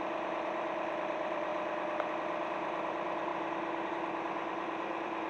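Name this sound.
truck engine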